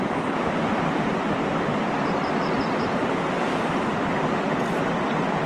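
Steady, even outdoor rushing noise with no rise or fall. About two seconds in there is a quick run of five faint high ticks.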